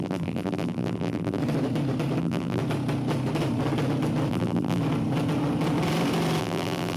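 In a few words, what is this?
motorcycle engine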